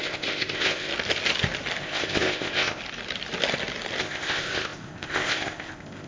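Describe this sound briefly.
Paper bakery bag and thin paper pastry wrapper crinkling and rustling as a pastry is unwrapped and handled.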